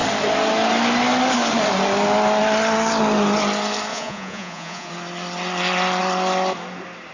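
Renault 5 hillclimb car's engine at full throttle as it passes and pulls away. The pitch steps down at two upshifts, about two and four seconds in, and climbs between them. The sound drops off suddenly near the end.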